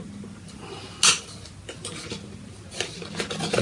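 Scissors snipping through plastic packaging ties on cardboard: one sharp snip a little over a second in, then a few faint clicks and rustles.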